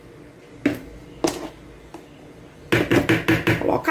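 A spoon knocked against the rim of a stand mixer's bowl to shake off cocoa powder. There are two single knocks about half a second apart, then a quick run of about eight knocks near the end.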